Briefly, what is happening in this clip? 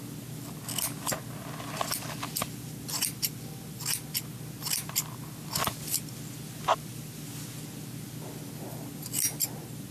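Haircutting scissors snipping close to the microphone.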